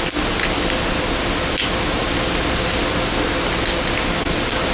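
A few light, separate clicks of small metal parts being handled: the ratchet head and its wire retaining ring. The sharpest click comes about two seconds in, over a low steady room tone.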